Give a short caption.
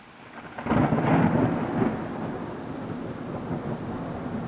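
Heavy rain hissing steadily.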